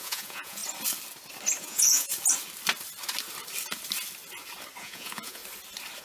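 A pack of African wild dogs feeding on a fresh impala kill: scattered tearing and crunching sounds, with a few short, high, squeaky calls about two seconds in.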